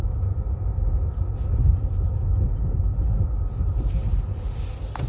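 Steady low rumble of a car driving slowly over a snow-covered wooden bridge and road, heard from inside the cabin. A faint hiss joins about four seconds in.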